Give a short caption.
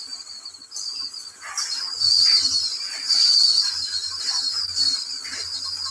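Steady high-pitched chirring of insects, with a few soft scrapes and knocks as a steel bowl is emptied into a steel pan.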